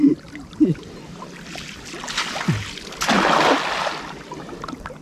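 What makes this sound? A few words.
water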